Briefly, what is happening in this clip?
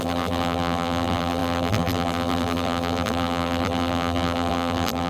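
Steady hum of shop machinery, an even drone with a steady pitch, with a few light metallic clicks as a metal tool-post mount is handled and set onto the lathe's compound rest.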